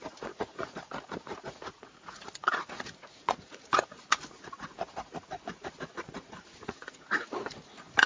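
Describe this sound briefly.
Manual can opener cranked around the rims of tin cans: a steady run of small clicks from its turning gear, broken by a few sharper knocks as the cans and opener are handled.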